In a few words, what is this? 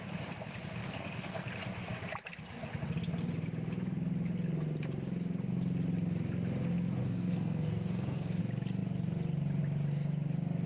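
engine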